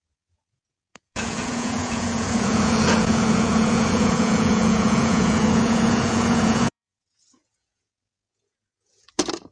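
Diesel engine of a Mitsubishi dump truck running, a steady noisy drone that starts about one and a half seconds in and cuts off suddenly about five seconds later. A few light clicks near the end.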